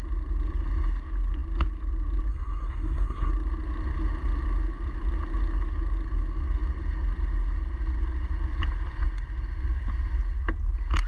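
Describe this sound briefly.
Wind and road noise on the microphone of a handlebar-mounted camera on a moving bicycle: a loud, steady low rumble with a faint constant hum above it. Occasional short clicks and knocks come through.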